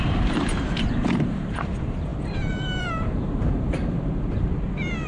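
Cat meowing twice, a couple of seconds apart, each call falling slightly in pitch, over wind noise on the microphone.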